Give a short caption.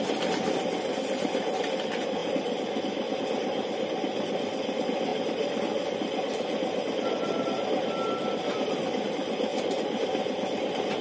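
Old motor-driven corn sheller running empty, its disc spinning with no cob against it: a steady mechanical hum.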